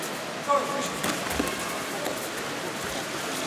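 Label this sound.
crowd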